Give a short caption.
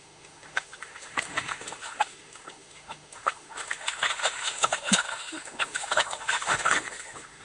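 African wild dogs lapping and splashing at the water's edge: faint wet lapping and sloshing that comes in a few short spells.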